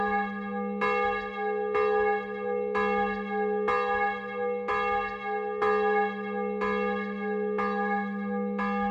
Pl. du Château, Frazé, France - Frazé - église Notre Dame
Frazé (Eure et Loir)
Église Notre Dame
Une seule cloche - Volée